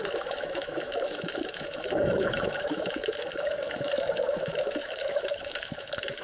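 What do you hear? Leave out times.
Underwater sound through an action camera's waterproof housing.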